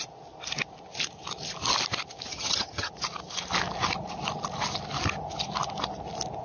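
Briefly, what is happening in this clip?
Glossy slime squeezed and kneaded by hand, with irregular small crackling pops and clicks of trapped air.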